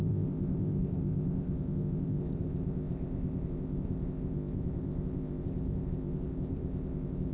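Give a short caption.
Steady cabin noise of an airliner in flight: an even, unbroken low rumble of the engines and rushing air heard from inside the cabin.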